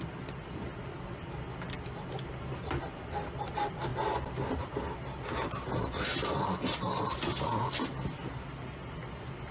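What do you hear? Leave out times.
Person shifting and leaning back in a gaming chair.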